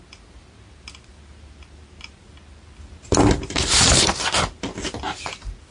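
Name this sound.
ticking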